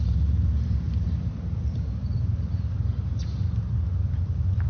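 Wind buffeting the microphone in a steady low rumble, with a few sharp crackles of ice now and then.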